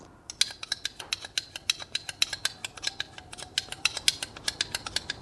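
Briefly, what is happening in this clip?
Steel shaft of a Noctua Phillips #2 screwdriver being passed repeatedly through the slot of a Husky screwdriver magnetizer block to magnetize the tip.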